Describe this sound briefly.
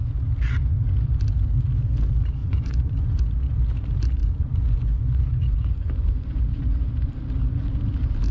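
Steady low rumble of riding a bicycle: wind buffeting the microphone and tyre noise on the road, with scattered light clicks and rattles.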